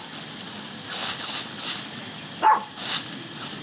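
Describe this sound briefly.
A pug biting and lapping at a jet of water from a garden hose: repeated short splashing, slurping bursts over the faint hiss of the spray. Four short, sharp noises from the dog stand out as the loudest sounds.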